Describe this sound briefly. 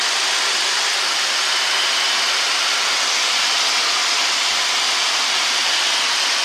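Steady rushing hiss of a Boeing 737-800's flight deck in flight on approach: air streaming around the nose and windshield together with the cockpit ventilation.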